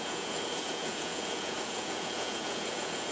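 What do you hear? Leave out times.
Fameccanica FNL sanitary napkin production line running: a loud, steady machine noise with two high, steady whines and a few faint clicks.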